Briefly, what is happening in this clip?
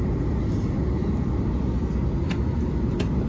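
Jet airliner cabin noise during descent: a steady low rumble of engines and rushing air, with a few faint clicks.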